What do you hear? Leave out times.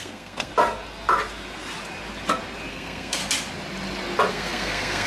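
Metal tools and parts clinking and knocking at a car engine's air-conditioning compressor and mounting bracket: about eight sharp, ringing clinks.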